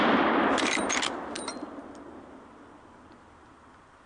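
The report of a Henry .45-70 lever-action rifle shot echoing off the range and dying away over about two seconds. Several sharp metallic clacks come about half a second in as the lever is worked to chamber the next big round.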